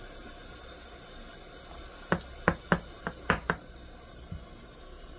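Steam wand of a Breville Barista Express espresso machine hissing steadily. Midway through come six sharp knocks in quick succession.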